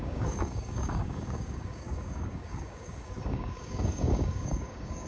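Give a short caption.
Suburban electric local train running along the line, heard from its open doorway: a steady rumble of wheels on rails.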